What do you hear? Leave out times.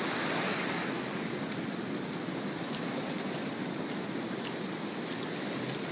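Ocean surf breaking and washing up a sand-and-cobble beach.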